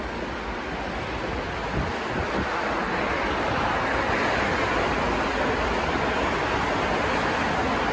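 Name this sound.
traffic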